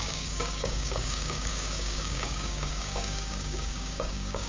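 Soffritto of chopped onion, celery and carrot sizzling steadily in oil and butter in a stainless steel pot, stirred with a wooden spoon, with a few light knocks scattered through it.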